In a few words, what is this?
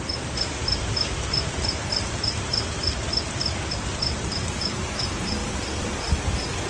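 cricket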